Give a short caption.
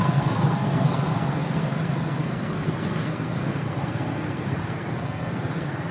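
Road traffic noise: the steady rush of a passing motor vehicle, slowly fading.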